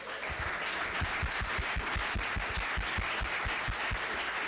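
Audience applauding, with a regular low thump about five times a second that stops about four seconds in.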